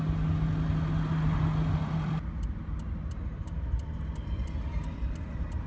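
Car engine idling, heard from inside the cabin as a steady low hum. From about two and a half seconds in, the turn-signal flasher ticks evenly several times a second.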